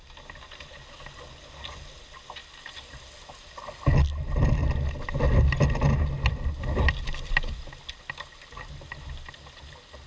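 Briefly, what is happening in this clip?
Fast, flooded creek water rushing around a canoe.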